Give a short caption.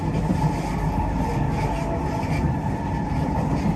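Singapore MRT East-West Line train running between stations: a steady rumble of wheels on track, with faint high tones from the running gear.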